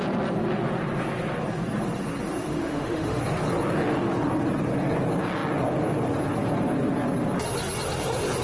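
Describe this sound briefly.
Loud jet noise from a Eurofighter Typhoon's twin EJ200 turbofans as it flies past.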